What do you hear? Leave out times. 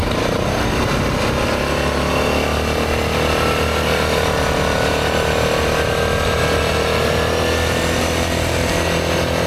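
ATV engine running under way at a steady speed.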